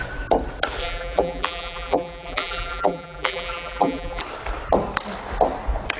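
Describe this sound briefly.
A long table tennis rally.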